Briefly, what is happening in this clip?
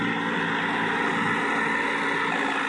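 Eicher 480 diesel tractor engine working hard under load as the tractor and its loaded trailer strain in deep mud. The engine note rises and sags with the throttle and changes abruptly a few times.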